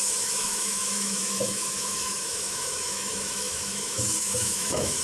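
Grated onion sizzling steadily as it fries in ghee in a stainless steel pot, being softened. A spoon knocks against the pot near the end.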